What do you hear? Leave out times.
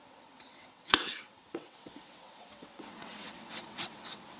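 Kitchen knife cutting raw potato and bacon on a wooden cutting board: irregular sharp knocks and clicks of the blade meeting the board, with soft scraping between them.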